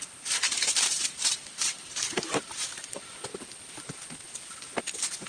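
Rustling and crackling of dry leaf litter underfoot and a sack being handled, in scattered bursts about half a second in and again near the end.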